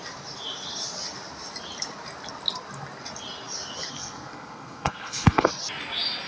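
A metal ladle clinks against a ceramic soup bowl: four sharp clinks close together near the end, the loudest just after the first. Faint high-pitched chirping comes and goes in the background.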